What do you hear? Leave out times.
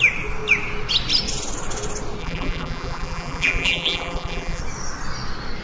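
Several songbirds chirping and singing in overlapping short, repeated calls, mixed as 8D audio that pans around the listener.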